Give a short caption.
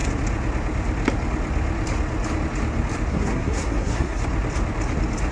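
A heavy engine running steadily, a continuous low rumble.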